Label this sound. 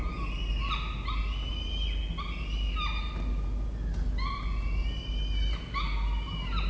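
falcon chick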